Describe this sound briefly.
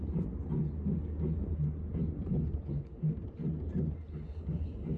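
Miniature ride-on railway train running along its track.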